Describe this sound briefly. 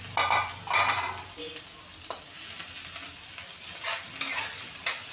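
Chopped onion, garlic and ginger sizzling in oil in a wok while a metal spoon stirs them, clicking and scraping against the pan many times.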